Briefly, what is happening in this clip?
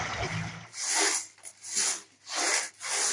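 A knife slicing tomatoes on a plastic cutting board: a run of sharp separate cuts.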